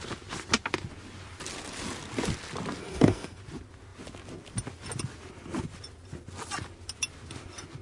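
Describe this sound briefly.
Someone rummaging through gear in a car's open hatchback cargo area, looking for more tent stakes.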